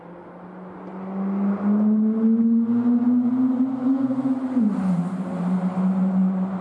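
Mazda RX-8's two-rotor rotary engine driving past inside a road tunnel. It grows louder as it comes up, its note rising slightly, then drops in pitch as it passes about four seconds in and carries on at a steady, lower note as it pulls away.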